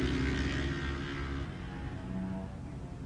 Jacksons Ln, Scarborough, UK - Gold Cup 2020 ...
Gold Cup 2020 ... Twins qualifying ... Memorial Out... dpa 4060s to Zoom H5 ...
11 September 2020